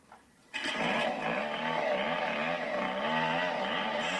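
Petrol chainsaw engine starting up under a second in and then running, its pitch wavering up and down, heard through a television speaker.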